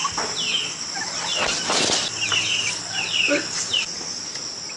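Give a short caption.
Young chicks peeping: a long run of short, high cheeps, one after another, over a steady high hiss.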